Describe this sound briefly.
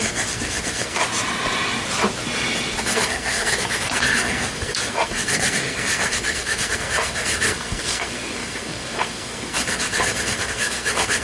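Paper Mate Mirado Black Warrior #2/HB graphite pencil writing cursive on a paper pad: a faint, uneven scratching of pencil strokes.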